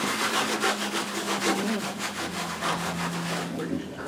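Quick, repeated scratching strokes of a drawing tool across a board as an artist hatches lines, several strokes a second.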